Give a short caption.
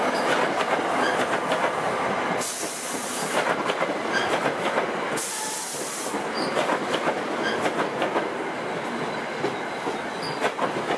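NJ Transit diesel-hauled commuter train approaching and passing close by.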